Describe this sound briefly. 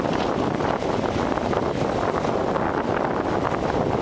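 Bobcat compact excavator running hard with its hydraulic breaker hammering into the boat house's concrete deck slab, a steady rapid pounding over the engine.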